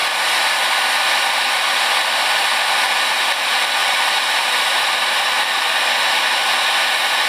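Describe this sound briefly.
Heat gun running steadily, its fan blowing hot air at close range onto a car's floor sound-deadening mat: an even rushing hiss with a faint steady whine.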